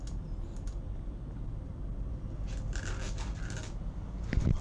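Handling noise while steel BBs are loaded into a spring air pistol: a few faint clicks, a scratchy rustle about three seconds in, then a sharp double knock near the end, the loudest sound.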